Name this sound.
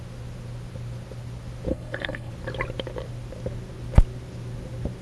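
knock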